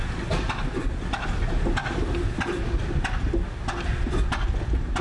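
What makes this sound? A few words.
steam engine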